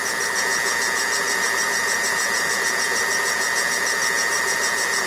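Antique Rottler boring bar running, its cutter boring out a Mercury 2.5L outboard cylinder: a loud, steady mechanical whine with a strong high tone, cutting off suddenly near the end.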